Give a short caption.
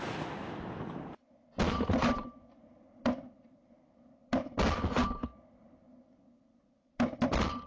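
Shotguns fired repeatedly at flying geese, sharp reports coming in quick clusters of two or three. Many of the shots are heard through a camera mounted on the gun itself, so they sound thinner.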